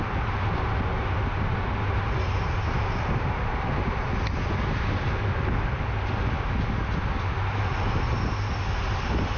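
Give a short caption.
Steady wind rushing over the microphone of a camera mounted on a road bike moving at race speed, with a low rumble of road noise underneath.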